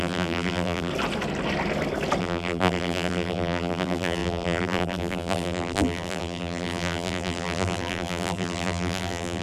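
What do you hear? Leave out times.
One-person outrigger canoe under paddle: water rushing and splashing along the hull, with the splash of the paddle blade and a few short knocks.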